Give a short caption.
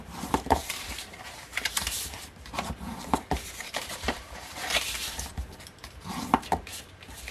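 Scored designer series paper being folded and creased by hand along its score lines: dry paper rustling and crackling, with scattered light clicks and taps on the craft mat.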